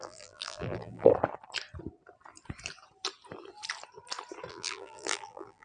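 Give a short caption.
Close-miked wet chewing and lip-smacking of a person eating a mouthful of rice mixed with urad (biulir) dal, with many short clicks and smacks.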